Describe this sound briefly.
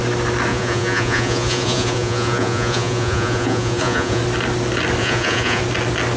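Small hand carving tool cutting into a wooden woodcut block.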